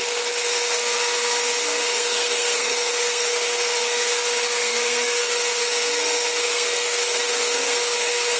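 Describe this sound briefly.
Metal lathe running at a steady speed, its motor and spindle giving a constant whine over an even hiss, while a hand-held tool rubs and shaves the small white part spinning in the chuck.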